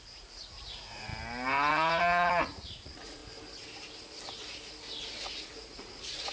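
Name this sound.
cow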